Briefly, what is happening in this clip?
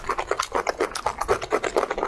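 Close-miked eating.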